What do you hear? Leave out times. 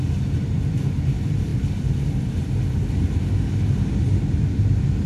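Steady engine and road rumble heard from inside a moving car, with the hiss of tyres on a wet, rain-soaked road.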